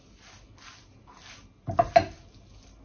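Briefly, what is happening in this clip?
Silicone spatula stirring and tossing a cabbage, noodle and minced-chicken filling in a nonstick frying pan: soft scraping and rustling strokes with a few louder knocks against the pan.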